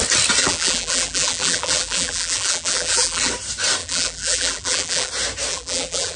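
Hands rubbing and working a rolled diamond-painting canvas: a rapid run of rubbing strokes, about four a second, slowly growing fainter.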